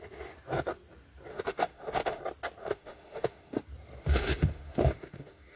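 A small cardboard and plastic product box for a phone holder being opened by hand: irregular clicks, crinkles and rustles of packaging, with two louder rustles near the end.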